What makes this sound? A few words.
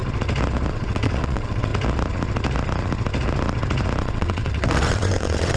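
go-kart engine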